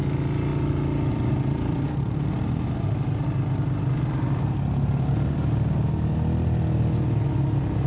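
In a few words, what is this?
ATV engine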